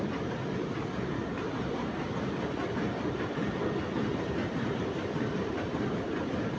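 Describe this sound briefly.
Loud, steady din of a ship's engine room, with machinery running continuously.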